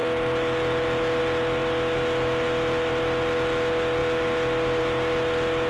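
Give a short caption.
Powered parachute's engine and propeller running in flight at a steady throttle: a loud, constant drone whose pitch holds unchanged throughout.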